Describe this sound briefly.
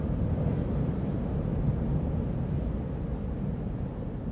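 Wind buffeting the microphone outdoors.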